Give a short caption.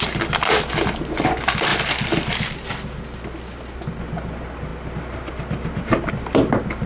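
Plastic shrink wrap being slit and torn off a sealed trading-card box.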